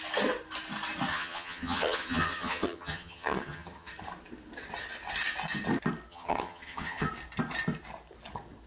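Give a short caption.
A Basenji–Lab mix dog eating from a stainless steel bowl.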